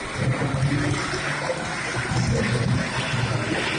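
Model high-speed train running along a layout's track: a faint, steady rolling hiss, with low indistinct murmur underneath.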